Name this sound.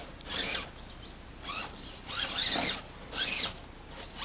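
RC truck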